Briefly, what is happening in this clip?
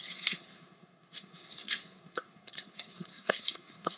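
Dry grass and brush crunching and rustling as a person shifts and steps through it: irregular crackles and short crunches.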